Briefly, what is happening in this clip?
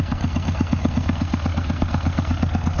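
Two-wheel walking tractor's single-cylinder diesel engine running steadily with an even, rapid beat.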